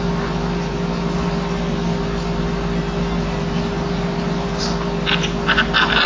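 Steady low background hum, with a quick cluster of clicks and taps about five seconds in.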